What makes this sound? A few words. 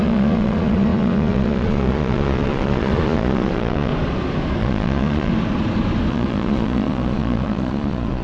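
excavator engine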